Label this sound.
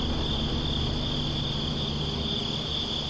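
crickets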